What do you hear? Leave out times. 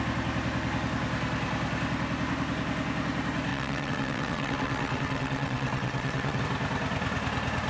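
Kawasaki Vulcan 1700 Vaquero's 1,700 cc V-twin idling steadily, freshly started.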